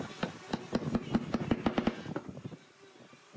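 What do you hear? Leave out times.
Hammer knocking wooden table-base parts together at a joint.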